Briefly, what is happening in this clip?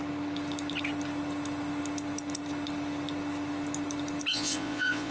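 A utensil scraping thick peanut butter out of a clear measuring cup into a mixing bowl.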